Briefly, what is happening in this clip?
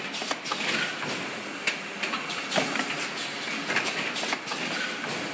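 A4 copy-paper ream wrapping machine running: a steady noisy hiss of machinery with frequent, irregular clacks and knocks from its pushers and folding mechanism as reams are wrapped in BOPP film.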